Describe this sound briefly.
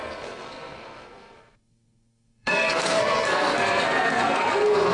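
Basketball game sound in a gym: a ball bouncing on the hardwood court amid crowd and player voices.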